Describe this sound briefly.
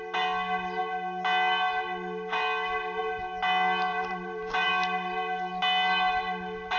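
The campanone, the largest church bell, swinging full circle in a 'distesa' peal.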